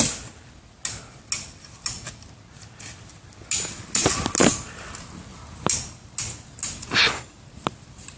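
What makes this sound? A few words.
hand winch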